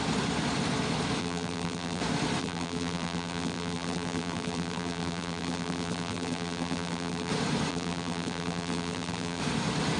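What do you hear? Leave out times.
Mobile rice-milling machine (selep) running steadily, its engine and hulling machinery making a constant, unchanging drone.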